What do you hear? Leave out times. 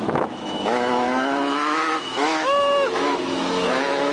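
Air-cooled Volkswagen Baja Bug race engines revving hard as the off-road cars pull away on a dirt road, the pitch climbing and dropping again and again with throttle and gear changes.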